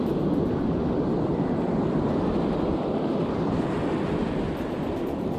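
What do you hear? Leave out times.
Steady wind noise on the microphone mixed with the wash of breaking surf.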